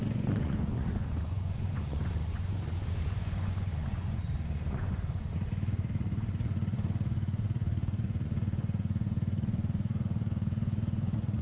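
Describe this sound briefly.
The riders' own small motorcycle engine running steadily at cruising speed.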